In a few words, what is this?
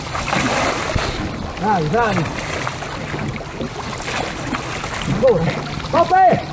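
flag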